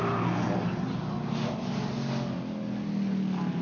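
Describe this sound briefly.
Group A and C touring-car engines revving and running.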